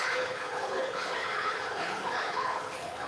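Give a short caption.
Children's voices chattering and calling out as they play.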